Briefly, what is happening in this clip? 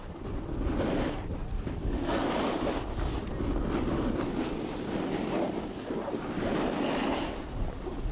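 Wind buffeting the microphone at riding speed.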